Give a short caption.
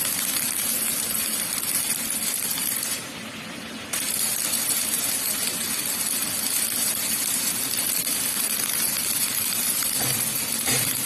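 Electric arc welding on a steel frame: the arc gives a steady crackling, frying hiss.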